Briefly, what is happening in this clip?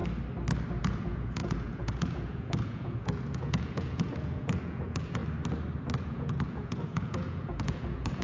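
Two basketballs being dribbled on a hardwood court, their bounces overlapping in a quick, uneven patter of sharp thuds.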